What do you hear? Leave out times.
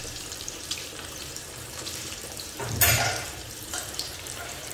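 Oil sizzling and crackling steadily in a frying pan as potato maakouda patties fry, with scattered knocks and clinks of bowls and utensils.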